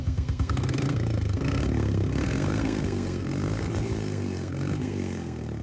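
Royal Enfield 350's single-cylinder engine running through an aftermarket Canon exhaust. It idles with an even thump about seven times a second, is revved about a second in, rises and falls in pitch a few times, and drops back toward idle near the end.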